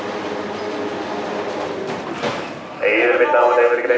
Saint-Joseph, Missouri, États-Unis - Cattel Sale in Saint-Joseph, Missouri (USA)
A man is talking during the sale of the cattle in Saint Joseph, Missouri.
The cattle is passing by, people are bidding and buying the cows by auction.
Sound recorded by a MS setup Schoeps CCM41+CCM8
Sound Devices 788T recorder with CL8
MS is encoded in STEREO Left-Right
recorded in may 2013 in Saint Joseph, Missouri (USA).
St. Joseph, MO, USA, 15 May 2013, 09:01